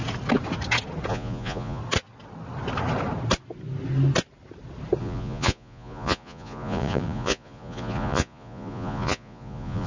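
Pneumatic nail gun on a coiled air hose firing into a wooden box, about eight sharp cracks roughly a second apart.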